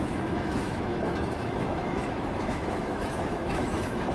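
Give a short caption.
Passenger coaches of a departing train rolling past, their wheels clicking over the rail joints, with thin, slowly drifting squeal tones from the wheels.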